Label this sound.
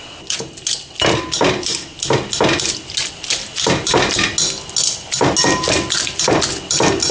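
fork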